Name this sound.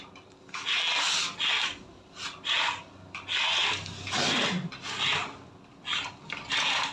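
toy excavator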